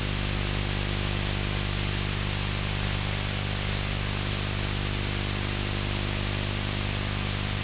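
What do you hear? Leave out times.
Steady hiss with a low electrical hum and no other sound, unchanging throughout: the noise floor of a soundless film transfer.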